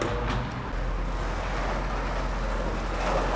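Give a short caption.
Skateboard wheels rolling over a concrete sidewalk.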